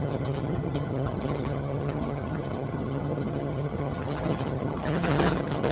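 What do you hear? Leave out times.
Double-decker bus heard from inside the upper deck: a steady drone of engine and road noise with occasional clicks and rattles.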